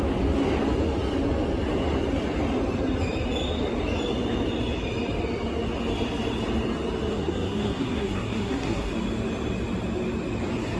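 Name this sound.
subway train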